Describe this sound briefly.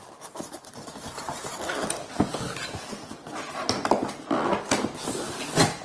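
Cardboard box being opened by hand: flaps folded back with scrapes, rustles and light knocks, and the styrofoam packing sliding against the cardboard.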